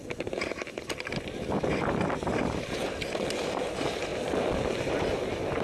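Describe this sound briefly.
Snowboard sliding and scraping over packed snow, mixed with wind rushing over the microphone of a pole-held action camera.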